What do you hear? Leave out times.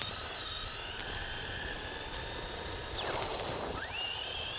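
Ansmann SC4 RC short course truck's motor and drivetrain whining up in pitch each time it accelerates, again and again, over the crunch of its tyres on loose gravel. A few sharp knocks come as the truck bumps over the ground.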